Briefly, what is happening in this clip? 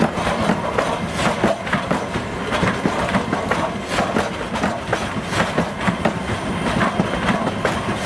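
EG2Tv 'Ivolga' electric multiple unit pulling out and passing close by. Its wheels click over rail joints, the clicks coming faster as it gathers speed, over a steady rumble of the train's running gear.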